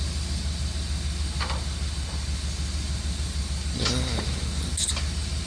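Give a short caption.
Link-Belt 4040 log loader working, its engine a steady low rumble.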